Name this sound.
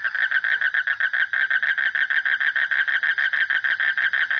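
frog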